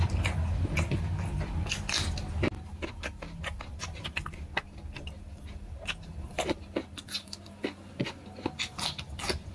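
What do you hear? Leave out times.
A person chewing a mouthful of rice and curry eaten by hand, with scattered small clicks and a few crunches over a low steady hum.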